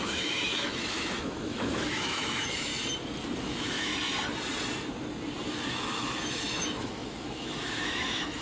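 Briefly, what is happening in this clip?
A steam locomotive being towed slowly.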